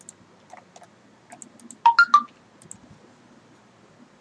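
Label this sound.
computer mouse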